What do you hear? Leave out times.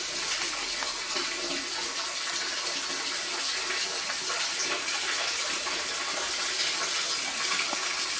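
A steady, even hiss.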